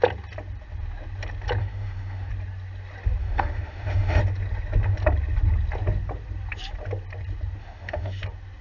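Stand-up paddleboard on the water, heard from a camera on its deck: a steady low rumble with splashing and water noise, and many irregular knocks and scrapes as a dog shifts its clawed paws on the board.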